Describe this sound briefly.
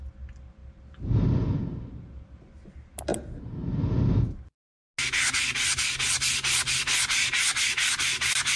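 Hickory hammer handle being hand-sanded with a green sanding pad.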